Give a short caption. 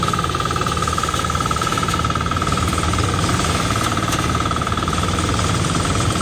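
Small farm tractor's engine running steadily under load while a tow-behind grass chopper cuts tall grass and blows the chopped grass into a mesh trailer, with a steady high whine over the engine's rapid chugging.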